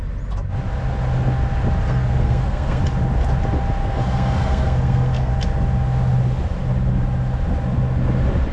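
The Beneteau 393 sailing yacht's inboard diesel engine running steadily under way, a low drone with a faint steady whine above it. A few faint clicks come through partway in.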